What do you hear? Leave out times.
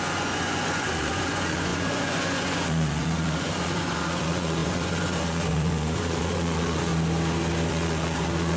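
Kubota DC-70 combine harvester's diesel engine running steadily at working revs while the machine harvests rice.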